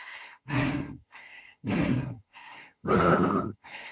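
A woman breathing hard from exertion, close on a headset microphone: three stronger breaths about a second apart, with fainter breaths between them.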